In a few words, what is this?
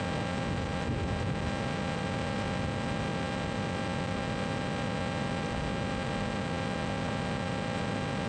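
electrical hum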